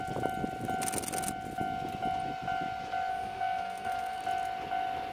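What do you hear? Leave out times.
An electric locomotive hauling a multi-car electric train set rolls past, its wheel and rail rumble loudest early and fading as the last cars go by. Over it a level-crossing warning bell rings steadily in an even, quick rhythm and keeps ringing after the train has passed.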